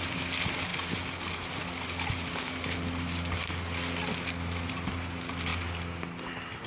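Footsteps and rustling through dry undergrowth on a path, scattered faint crackles, over a steady low hum that fades out near the end.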